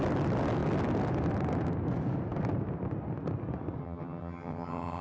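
Fireworks going off in a dense barrage of sharp cracks over a low rumble, thinning out after about three seconds. Near the end, one long high-pitched note sounds above it.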